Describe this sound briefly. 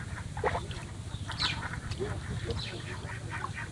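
Ducks quacking now and then, faint, amid light rustling.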